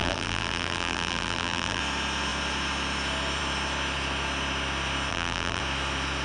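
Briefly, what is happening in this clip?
Wood-Mizer LX250 bandsaw sawmill running.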